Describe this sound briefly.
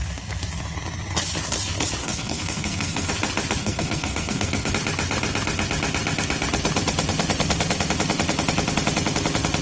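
Model oscillating-cylinder steam engine on boiler steam.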